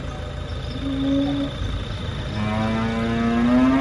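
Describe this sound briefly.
Holstein calves mooing: two short calls.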